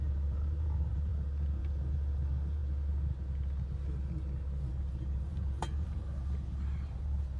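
BMW E38's engine idling, a steady low rumble heard from inside the cabin, with one sharp click about six seconds in.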